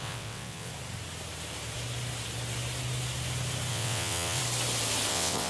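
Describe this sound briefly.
Toyota Tacoma pickup driving through a muddy water crossing: its engine runs at a steady pitch while water splashes and sloshes around the tyres.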